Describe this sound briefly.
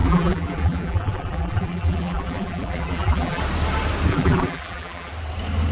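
Ride noise heard from inside a moving city bus: the engine running with a steady low rumble under road and tyre noise, and busy street traffic outside.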